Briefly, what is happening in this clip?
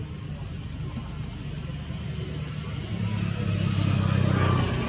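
Steady low hum of a motor vehicle engine.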